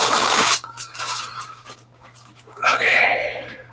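Rustling and crinkling of packing material as a shipping box is unpacked, in two bursts: one right at the start lasting under a second, and another about three seconds in. A steady low hum lies underneath.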